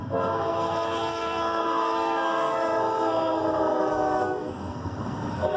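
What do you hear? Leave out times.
CSX freight locomotive's multi-chime air horn sounding for a grade crossing.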